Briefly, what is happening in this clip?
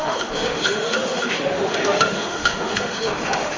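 Knife blade scraping and clicking against a metal canister and metal tray as pressurized meat is worked out of the canister: a dense run of small irregular clicks and scrapes.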